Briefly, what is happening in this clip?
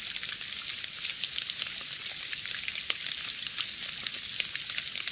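Rain falling into a puddle: a steady, dense patter of small drops splashing into water, heard as a fine, even hiss full of tiny ticks, with almost nothing deep in it.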